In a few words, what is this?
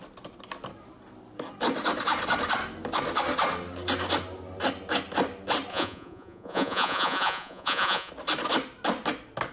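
file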